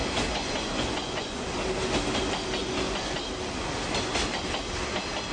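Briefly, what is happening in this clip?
JNR 583 series electric train pulling out and running past, its wheels clattering over the rail joints in a quick run of clicks.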